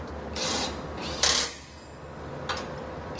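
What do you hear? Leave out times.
Cordless driver with a socket extension running in three short bursts, snugging up the bolts of a steel under-vehicle bash plate before they are torqued by hand.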